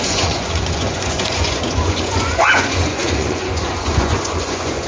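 Steady patter of rain falling outdoors after a hailstorm. One short, high yelping call comes about two and a half seconds in.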